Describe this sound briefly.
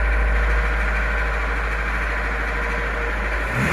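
Toyota Prado's 2TR-FE 2.7 L four-cylinder petrol engine running with a bad knock, cause not yet diagnosed.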